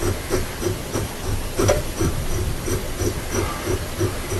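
Mini mill's Z axis being cranked by hand through its newly fitted CNC Fusion screw kit, running the head up and down. It makes a steady, even rhythm of soft ticks, one set with each turn, as the screw and bearings rotate.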